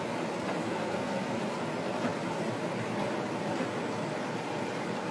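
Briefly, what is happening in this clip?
Rotary veneer peeling lathe running, its chain drives and rollers making a steady, unbroken mechanical din.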